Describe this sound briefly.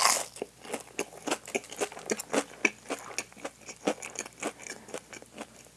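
Close-miked chewing and biting of a breaded, deep-fried hanpen fish cake with cheese, with many small crisp crackles from the fried coating.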